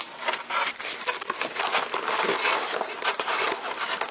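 Handling noise from a fabric helmet liner and foam padding being worked and pressed into the rim of a helmet shell: irregular rustling and scratching with small clicks.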